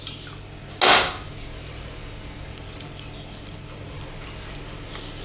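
Chopsticks stirring flour and warm water in a glass bowl, with faint scraping and light clicking. About a second in there is one sharp knock.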